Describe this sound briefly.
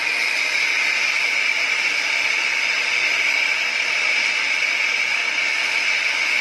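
MAPP gas brazing torch burning with a steady hiss, its flame heating a copper refrigerant pipe joint to red heat for brazing.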